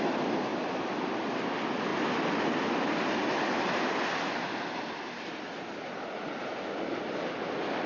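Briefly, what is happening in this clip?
Ocean surf washing onto a beach.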